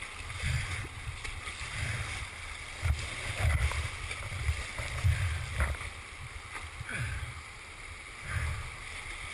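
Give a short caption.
Whitewater rushing and splashing, heard through a helmet-mounted camera, with many irregular low thumps and a few sharp clicks on the camera.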